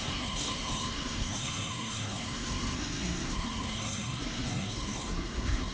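Light two-blade helicopter running on the ground with its main rotor turning, a steady, continuous engine and rotor noise.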